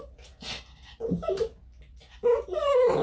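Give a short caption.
Small dog, a senior Maltese/Shih-Tzu cross, whining and whimpering in a few high, pitched cries.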